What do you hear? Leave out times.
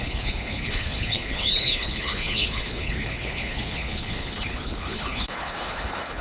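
Birdsong ambience: several small birds chirping in short arched notes, with a few falling whistles, over a steady low background rumble.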